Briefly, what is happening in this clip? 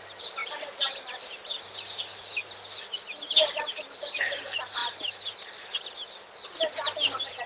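Birds chirping and twittering throughout, many short high calls.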